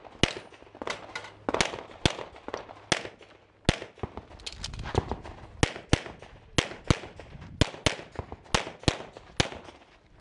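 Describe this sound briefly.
Pistol gunfire in rapid strings of shots, many fired as quick pairs, during a practical shooting stage.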